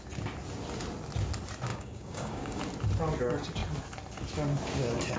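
Eggs frying in a nonstick pan with a steady sizzle. A few light knocks come about one and a half seconds in, and a voice speaks briefly twice in the second half.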